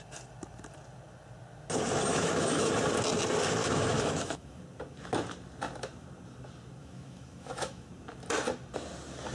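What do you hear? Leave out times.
Typing on a computer keyboard, irregular key clicks.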